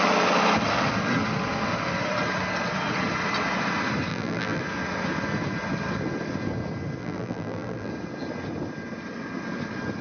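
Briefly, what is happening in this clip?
New Holland TS115 tractor's diesel engine running steadily under load while pulling a plough through the soil.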